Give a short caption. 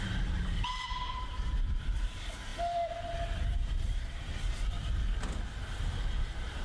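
Passenger coaches running along a station platform, heard from an open carriage window: a steady low rumble of the train.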